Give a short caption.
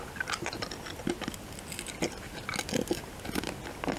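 A sugar-shelled M&M candy being bitten and chewed with the mouth closed.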